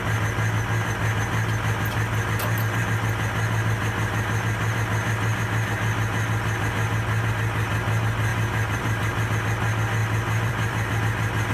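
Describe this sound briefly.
Ford 6.0L Power Stroke V8 turbo-diesel idling steadily, with no revving.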